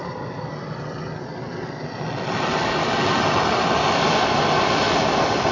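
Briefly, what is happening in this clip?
Handheld gas brazing torch flame hissing steadily.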